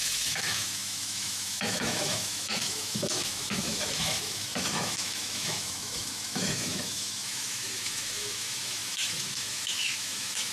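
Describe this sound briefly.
Bacon pieces, later joined by chopped onion, frying in their own fat in a frying pan and sizzling steadily while a wooden spatula stirs and scrapes them.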